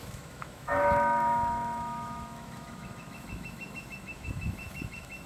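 A church bell struck once about half a second in, its tone ringing out and fading over about two seconds: a funeral toll.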